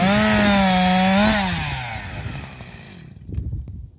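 Husqvarna 346 XP two-stroke chainsaw running at full throttle in a steady high whine for about a second and a half, then the revs slide down and the engine note fades out about three seconds in.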